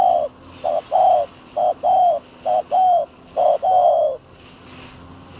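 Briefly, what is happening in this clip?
Spotted doves cooing: short low coos repeated in phrases.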